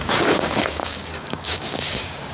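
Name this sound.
footsteps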